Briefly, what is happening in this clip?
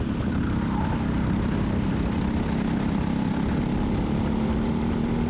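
Briggs & Stratton single-cylinder four-stroke kart engine at racing speed, its pitch falling and climbing again several times as the throttle is lifted and reopened.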